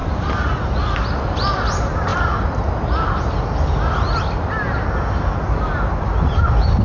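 Crows cawing repeatedly, a string of short arched calls, over a low rumble that gets louder near the end.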